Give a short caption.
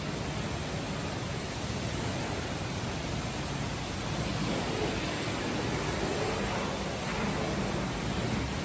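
High-pressure water jet from a self-serve car wash spray wand hitting a minivan's body and wheels.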